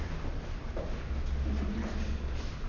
Ospedale Maggiore, Piazza dell'Ospitale, Trieste, Italy - corridor